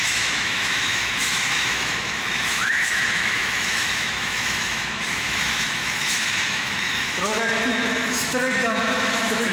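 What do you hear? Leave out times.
Long-handled roller spreading wet epoxy floor coating, a steady wash of noise.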